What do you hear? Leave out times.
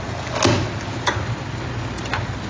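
Glass electric kettle heating water.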